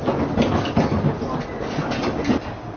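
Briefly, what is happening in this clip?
Interior of a moving passenger train carriage.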